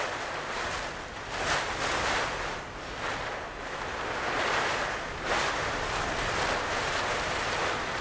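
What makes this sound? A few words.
wind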